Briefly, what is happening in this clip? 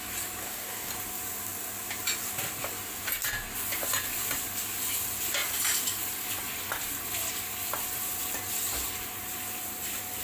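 Chopped cabbage with tomato sizzling steadily in a stainless steel pot while a wooden spoon stirs it, with scattered sharp clicks and knocks of the spoon against the pot.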